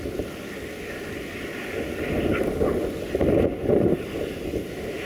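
Wind buffeting the microphone in a blizzard, a gusty low rumble with the strongest gusts about three and a half seconds in.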